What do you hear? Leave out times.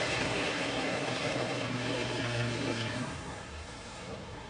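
International Harvester tractor's diesel engine pulling the weight sled under load.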